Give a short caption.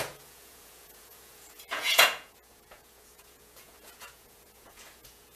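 Pots and pans clattering at a kitchen sink while grease is drained off browned ground beef.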